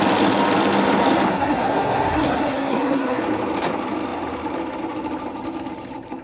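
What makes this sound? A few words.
disc sander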